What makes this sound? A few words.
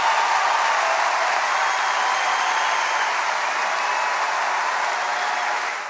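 applause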